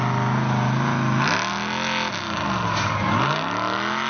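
Mud truck engine holding a steady note, then revving hard from about one and a half seconds in. The pitch swings up and down, drops lowest around three seconds in, and climbs again near the end as the truck is driven over the dirt jumps.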